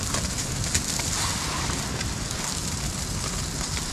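Wood campfire burning: a steady hiss with a few light crackles.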